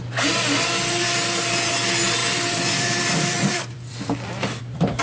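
Cordless drill running with a quarter-inch bit, boring a hole through the wall of a plastic diesel container for about three and a half seconds, then stopping. A few light clicks and knocks follow.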